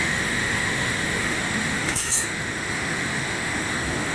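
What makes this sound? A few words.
metal clink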